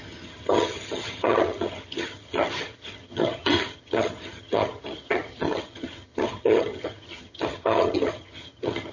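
A spoon scraping and knocking against a metal pot while stirring a thick masala, in irregular strokes about one or two a second.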